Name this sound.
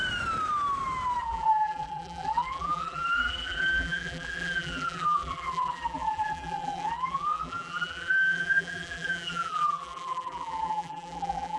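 police siren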